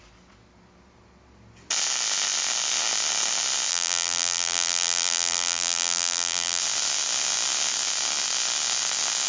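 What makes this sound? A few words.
MIG welder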